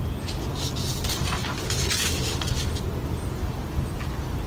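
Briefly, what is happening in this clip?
Sheets of paper rustling as handheld signs are shuffled and one is pulled from the stack: a few brief rustles.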